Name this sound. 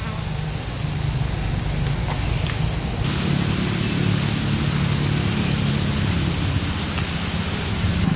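insects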